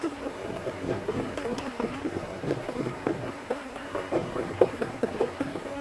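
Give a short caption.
Small wire whisk clinking and scraping against a ceramic bowl, stirring dry cocoa powder mix with quick, irregular light ticks.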